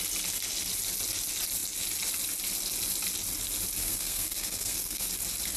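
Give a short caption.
Small whole puti fish (pool barb) frying in oil in a pan: a steady sizzle with fine crackles throughout.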